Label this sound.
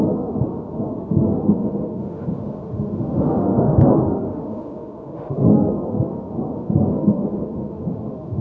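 wind noise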